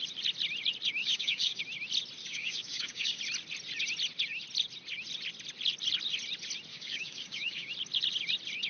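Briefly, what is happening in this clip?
A flock of sparrows chirping continuously, many quick overlapping chirps with no pause: a sparrow call of the kind played as a lure to draw sparrows in.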